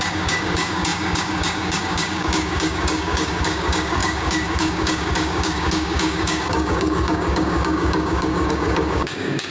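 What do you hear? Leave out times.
A forging press running with a steady hum as it squeezes a red-hot steel axe blank.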